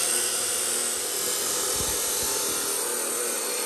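Hitachi abrasive chop saw running at full speed, its cutoff wheel grinding through black steel pipe with a steady high-pitched whine and hiss. A couple of low knocks about two seconds in.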